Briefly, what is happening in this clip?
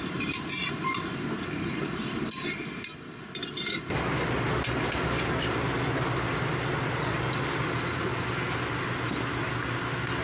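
Metal spatula clinking and scraping against a small steel frying pan while an omelette is turned and folded: scattered sharp clicks and taps.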